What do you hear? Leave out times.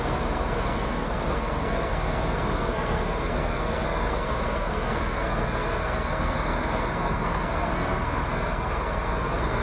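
Steady outdoor background noise with a low rumble, with no distinct event standing out.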